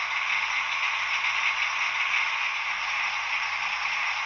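H0 model train running on the layout's track: the steady rushing noise of the locomotive's motor and the wheels rolling on the rails.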